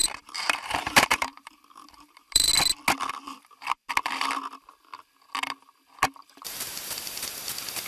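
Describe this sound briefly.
Underwater fishing camera being knocked and scraped as a sturgeon jostles it.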